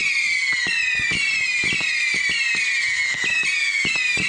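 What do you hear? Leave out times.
Consumer fireworks firing in rapid succession: sharp pops and bangs mixed with short whistles that fall in pitch, one after another.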